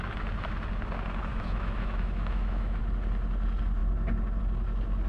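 A car engine running nearby as a steady low rumble, growing a little louder through the middle.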